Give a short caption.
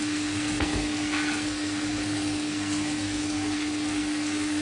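Shrimp frying in oil, sizzling steadily, with a constant hum beneath.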